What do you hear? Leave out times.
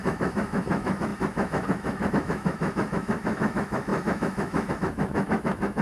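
Steam locomotive running, heard from its footplate: its exhaust beats come in a fast, steady rhythm.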